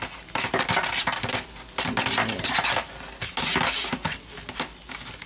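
A plastic action figure spun by hand on its back shell, scraping and rattling against the surface in several short bursts, with sharp clicks of the plastic limbs and hands knocking as it is flicked round.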